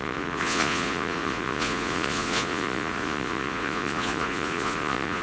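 Freshly lit wood fire of split wood and wood pellets in a CANWAY stainless wood stove, crackling faintly: scattered sharp ticks over a soft steady hiss. A few low knocks near the end.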